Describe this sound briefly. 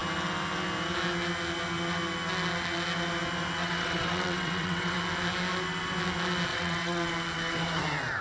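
Small quadcopter's motors and propellers, heard up close from the camera mounted on it, whining steadily at flight throttle.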